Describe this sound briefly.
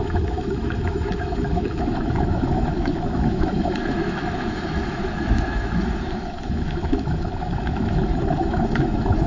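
Underwater noise heard through a GoPro's waterproof housing on a reef dive.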